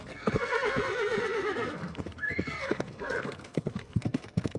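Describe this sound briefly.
Horse whinnying over a steady clip-clop of hooves.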